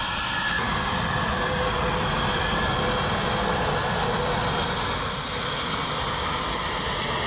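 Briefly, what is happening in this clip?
F-22 Raptor's twin F119 turbofan jet engines running as the fighter taxis.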